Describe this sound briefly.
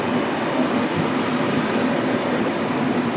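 SBB double-deck passenger train rolling past along the platform.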